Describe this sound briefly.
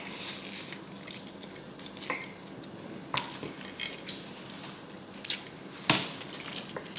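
Close-up eating sounds as spicy chicken adobo and rice are eaten by hand: chewing and mouth smacking, with scattered short clicks and taps of fingers and food against the plate.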